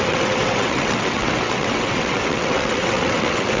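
Steady rain falling, heard as an even hiss, with a faint steady hum now and then.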